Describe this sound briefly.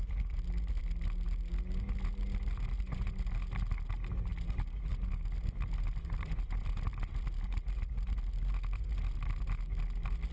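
Off-road 4x4 engine revving up and down as the vehicle is driven hard over a rough trail, under a heavy low rumble of buffeting and jolting picked up by the camera on the hood.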